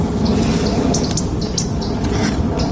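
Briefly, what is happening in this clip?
Small birds chirping in the background: many short, high chirps, repeated irregularly, over a steady low rumble.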